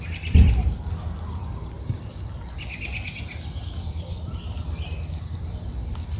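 A bird gives two short, rapid chattering calls, about half a second in and again about three seconds in, over a steady low outdoor rumble. A dull low thump, the loudest sound, comes about half a second in.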